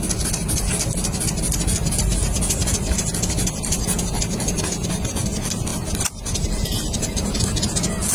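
Steady, loud low rumble of background machine-like noise throughout, with frequent short clicks and scrapes of a knife blade against a wooden cutting board as it slices and scores fish. A sharper click stands out about five and a half seconds in.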